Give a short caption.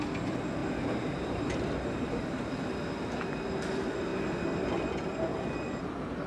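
Alstom Citadis tram passing close by on grassed track.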